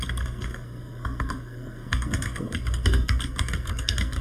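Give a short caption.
Typing on a computer keyboard.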